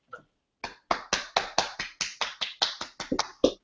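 One person clapping their hands, about fifteen quick claps at roughly five a second, heard over a video call.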